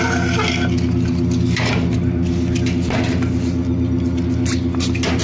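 A steady low hum, with a few short scrapes and knocks as a turtle's shell is handled and shifted on a concrete floor.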